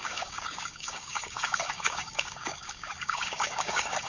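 Shallow water splashing and trickling in quick, irregular little splashes as a hand scrubs a small plastic toy animal clean in it.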